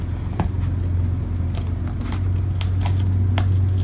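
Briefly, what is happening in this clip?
Adhesive sticker being peeled back off a laptop LCD panel's cable connector, with scattered small clicks and scratches as fingers work the connector loose, faint over a low steady hum.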